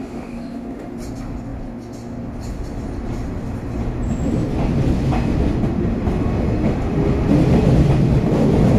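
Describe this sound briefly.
Shinano Railway 115-series electric train pulling out of the station.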